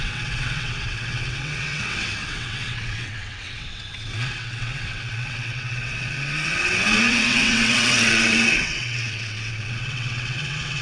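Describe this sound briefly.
Two-stroke snowmobile engine running under way.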